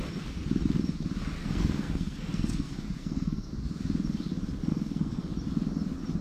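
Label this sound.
cat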